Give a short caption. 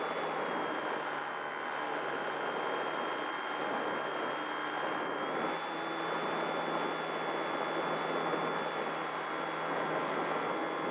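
Electric motor and propeller of a Durafly Tundra RC plane whining steadily in flight, heard from on board, with wind rushing past.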